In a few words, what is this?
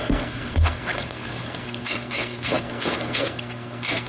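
spray can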